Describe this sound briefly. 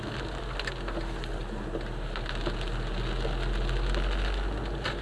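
Car interior noise on a wet road: a steady low engine and tyre drone, with scattered sharp ticks of rain hitting the windscreen.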